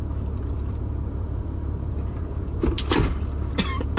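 Steady low rumble of a parked car's idling engine heard from inside the cabin. About three seconds in come a few short, sharp mouth and drinking noises as a carbonated soda is sipped.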